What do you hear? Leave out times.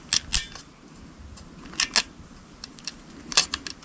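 Smith & Wesson M&P 40 non-blowback CO2 pistol firing.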